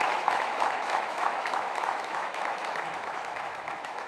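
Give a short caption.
Audience applauding.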